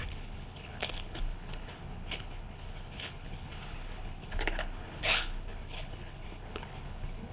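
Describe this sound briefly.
Light clicks and rustles of plastic card holders as a trading card is slid into a penny sleeve and a rigid top loader and handled.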